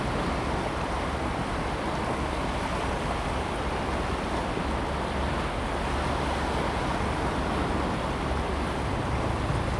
落日亭, Hsiao Liouciou Island - On the coast
On the coast, Wave and tidal
Zoom H2n MS+XY